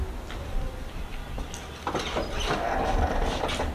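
Light footsteps and small clicks on a tiled floor, then from about two seconds in a door being handled and opened, with cloth rustling.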